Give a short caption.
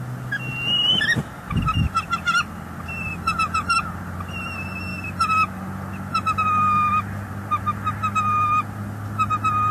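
Bald eagle calling.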